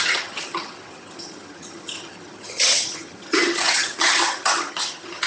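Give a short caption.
A young macaque crunching cracker-coated peanuts: a string of irregular, sharp crunches.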